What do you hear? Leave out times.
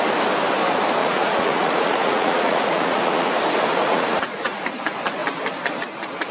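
Steady rush of river rapids tumbling over a weir.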